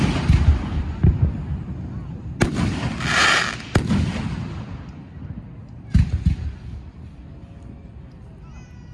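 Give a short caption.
Aerial fireworks shells bursting overhead.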